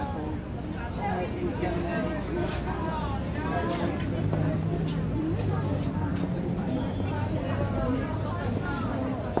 Real Food Market, Southbank, London, UK - Real Food Christmas Market
Walking around the food market.
Zoom H4n